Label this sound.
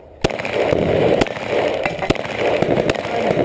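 pistol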